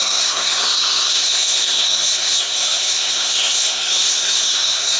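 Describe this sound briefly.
Brazing torch flame hissing steadily as copper refrigerant lines are brazed onto a heat pump's service valves.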